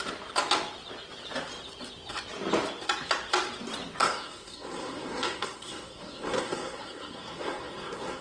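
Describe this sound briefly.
Brush sweeping out the inside of a metal circuit breaker panel box, clearing out dust and scraps of stripped wire insulation: a run of quick, irregular scratchy strokes, some of them sharp.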